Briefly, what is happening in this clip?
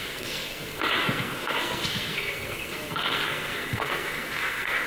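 A badminton rally.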